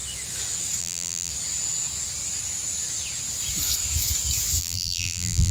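A steady high-pitched drone of insects, with a few short falling squeals about four to five seconds in, and a low rumble on the microphone that grows louder in the second half.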